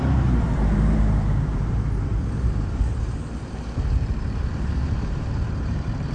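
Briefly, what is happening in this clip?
City buses pulling into a kerbside stop, their diesel engines running low and steady over passing car traffic.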